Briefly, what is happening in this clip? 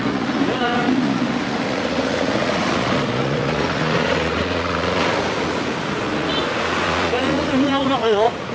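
Street traffic.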